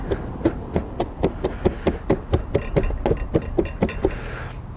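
Chef's knife mincing garlic on a plastic cutting board: a quick, even run of knocks as the blade strikes the board, about five a second, stopping about four seconds in.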